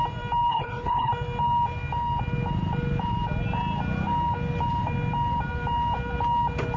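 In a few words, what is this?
warning hooter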